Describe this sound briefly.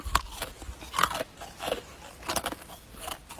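A person biting and chewing a hard icicle: a continuous run of sharp, irregular crunches and crackles as the ice breaks between the teeth.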